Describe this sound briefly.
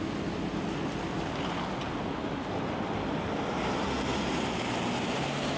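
Two diesel-electric locomotives running light, a Norfolk Southern GE ES44AC leading a Union Pacific EMD SD70ACE, working hard under high throttle as they approach and pass.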